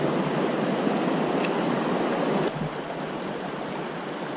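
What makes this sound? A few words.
river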